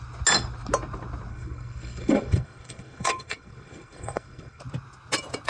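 Wine glasses and glass tumblers clinking against each other and knocking on a plastic basket as they are set in one at a time: about ten sharp, separate clinks, some ringing briefly.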